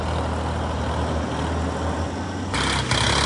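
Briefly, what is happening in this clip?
Tractor diesel engine and a stuck SUV's engine running hard under load while the tractor tows the SUV through deep mud, revving up and down several times.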